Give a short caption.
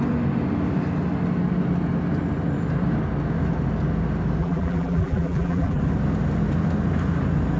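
The Scania DSC9 nine-litre six-cylinder diesel of a 1999 Scania L94UB city bus drones steadily under way over road and tyre noise, heard inside the passenger cabin.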